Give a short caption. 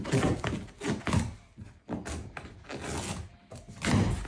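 Old black foam deck matting being peeled and pried off a kayak's plastic deck, the glued pad tearing loose in a quick run of rough scraping strokes.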